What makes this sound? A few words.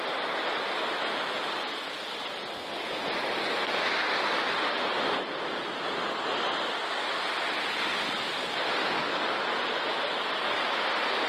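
ocean waves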